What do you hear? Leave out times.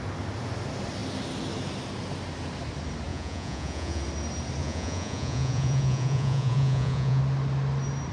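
Steady noise of passing street traffic.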